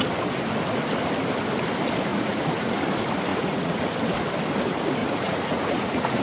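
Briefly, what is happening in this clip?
Steady rush of flowing water.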